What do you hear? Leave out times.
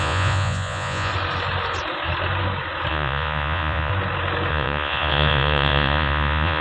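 Diesel tractor engine running steadily with a deep, even hum.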